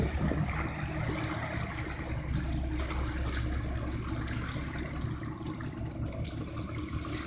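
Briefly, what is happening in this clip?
A boat's engine running under a steady rush of water and wind noise.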